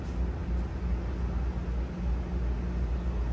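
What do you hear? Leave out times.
Steady, loud low rumble of a moving vehicle, with no breaks or distinct events.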